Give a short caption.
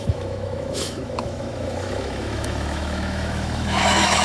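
A heavy vehicle's engine running close by with a low drone.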